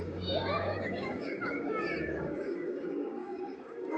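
Indistinct voices of people and children at play, with no clear words. A low rumble underneath fades out about two and a half seconds in.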